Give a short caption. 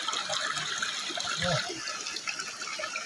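A small stream running steadily over rocks, an even rushing of water.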